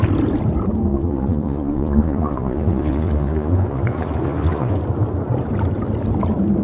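Underwater ambience: a steady, muffled low rumble of water with faint scattered clicks.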